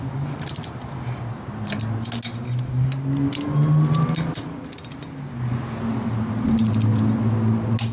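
Torque wrench ratchet clicking in short rapid bursts as the handle is swung back and forth, tightening the exhaust head-pipe nuts at the cylinder head. A low hum runs underneath.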